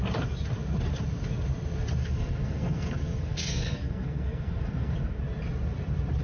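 Class 141 Pacer railbus running along the line, heard inside the cab: a steady low rumble from the diesel and the four-wheel running gear, with a few clicks from the wheels on the track. A short hiss comes about three and a half seconds in.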